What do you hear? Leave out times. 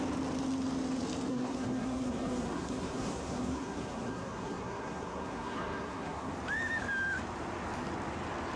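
Steady road traffic noise.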